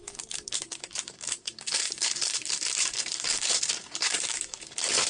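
Foil wrapper of a trading-card pack crinkling and tearing as it is opened. It is a dense run of crackles that builds about one and a half seconds in and stops just before the end.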